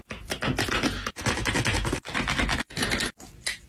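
Rapid, irregular scratching strokes of a hand tool cutting a groove into a caribou handle piece for the blade, several strokes a second, thinning out near the end.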